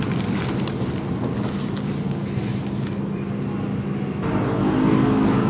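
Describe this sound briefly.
Plastic packaging and bubble wrap crinkling and rustling as they are handled and unwrapped.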